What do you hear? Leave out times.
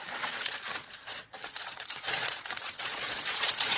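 A paintbrush working clear top coat over rice paper on a painted wooden cabinet door.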